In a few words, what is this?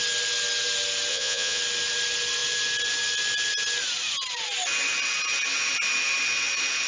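power tool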